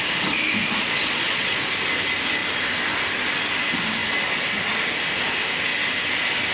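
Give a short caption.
Corded power tools grinding a concrete floor, a steady loud grinding hiss that runs without a break as the old floor surface is worn away.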